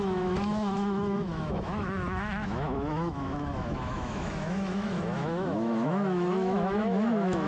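A 125cc two-stroke motocross bike's engine at racing speed, its revs climbing and dropping repeatedly with throttle and gear changes.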